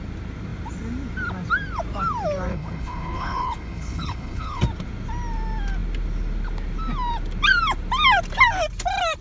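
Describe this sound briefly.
Wirehaired dachshund whining and yipping with excitement at nearing home.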